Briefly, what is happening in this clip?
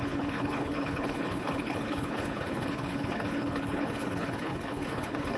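Farm tractor engine running steadily with a constant low drone as the tractor drives across a field.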